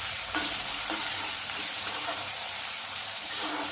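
Curry leaves and spices sizzling in hot oil in a steel kadai, with a steel spatula scraping the pan roughly every half second as the tempering is stirred.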